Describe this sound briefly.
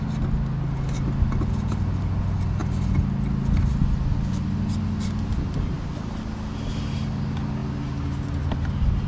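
A motor running steadily with a low, even hum, with a few light clicks and knocks of parts being handled in a car's engine bay.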